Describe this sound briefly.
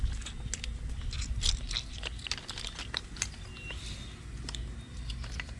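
Irregular clicks and crunches of grilled apple snail shells being handled and knocking against each other on a wire mesh as the charred crust is scraped off, over a low steady rumble.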